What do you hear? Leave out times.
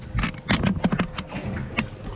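Irregular sharp knocks and clatters on a small fishing boat, with a steady low hum underneath.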